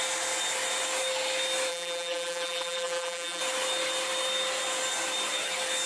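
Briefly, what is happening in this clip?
Revlon One-Step hair dryer and volumizer brush running steadily as it is worked through hair: a rush of blown air with a steady motor whine.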